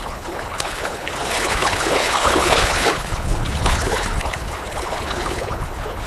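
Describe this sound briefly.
Soft water ambience: a gentle, faint burbling wash with small ticks and pops.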